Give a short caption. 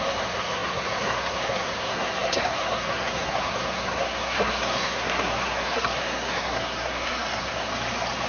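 Shallow river running over stones: a steady rush of flowing water.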